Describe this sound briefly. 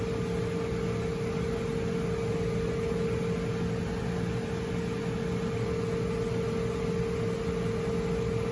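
Liebert/Vertiv precision cooling unit running: a steady mechanical hum with a constant mid-pitched tone.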